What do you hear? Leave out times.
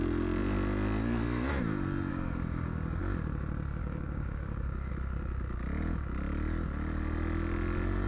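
Kawasaki KX250F four-stroke single-cylinder motocross bike heard from onboard.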